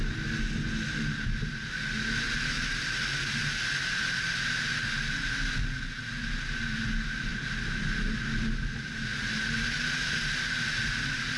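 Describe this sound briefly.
Audi RS4 engine accelerating hard from a standing start and running at high revs, its pitch rising and falling.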